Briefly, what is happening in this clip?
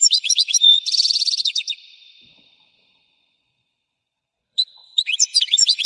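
European goldfinch singing: three bursts of rapid twittering notes and trills, each dying away in an echo-like tail.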